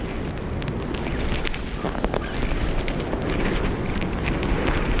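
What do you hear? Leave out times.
Wind buffeting the microphone in a steady low rumble, with scattered clicks as a Shimano Twin Power C5000 spinning reel is wound in fast against a hooked fish.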